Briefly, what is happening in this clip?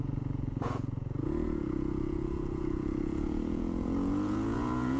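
Yamaha WR450F supermoto's single-cylinder four-stroke engine under way, revving up and easing off several times as it accelerates and shifts.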